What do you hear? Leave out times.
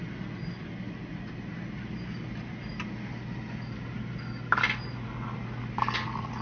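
Marbles rolling along plastic marble-run track, with scattered sharp clicks and clacks as they hit track joints and pieces, over a steady low hum.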